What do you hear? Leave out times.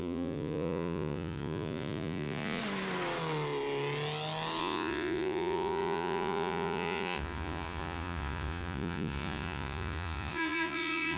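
Car engine accelerating away hard, its revs climbing, dropping at a gear change and climbing again before cutting off suddenly.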